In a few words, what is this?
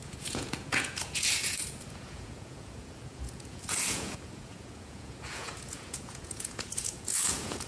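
beads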